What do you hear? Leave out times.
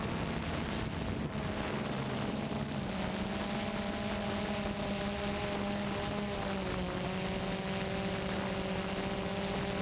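DJI Phantom quadcopter's motors and propellers running in flight, picked up by the GoPro it carries, with wind rushing over the microphone.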